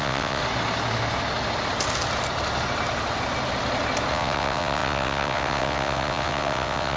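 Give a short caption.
Caterpillar C7 diesel engine of a heavy truck running steadily at idle.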